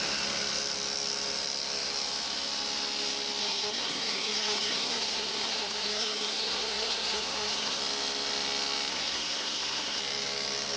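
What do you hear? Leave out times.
Woodmaster planer-molder running steadily under load, its cutterhead milling a wooden board into molding as the board feeds through.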